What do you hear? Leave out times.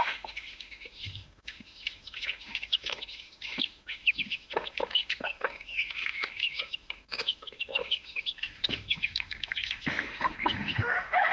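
Chicks peeping constantly in quick high cheeps around a hen.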